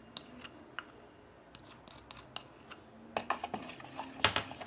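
Plastic spatula stirring a little liquid in a plastic bowl, clicking and scraping against its sides, with scattered ticks at first and a run of louder taps in the last two seconds.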